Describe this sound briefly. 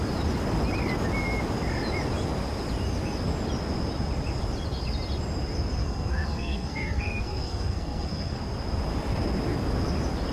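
Outdoor nature ambience: a steady high insect drone with trilling crickets and scattered short bird chirps, over low background noise that swells and fades several times.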